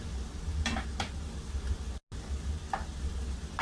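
Sliced mushrooms and garlic frying in a nonstick pan while a spatula stirs them, with a few short clicks and scrapes of the utensil against the pan. A steady low hum runs underneath, and the sound cuts out for an instant about two seconds in.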